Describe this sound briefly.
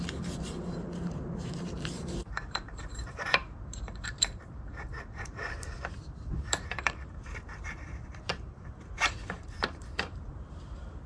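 Scattered light clicks and knocks with some rubbing, as plastic idler wheels and a metal axle are handled and fitted between snowmobile rail brackets.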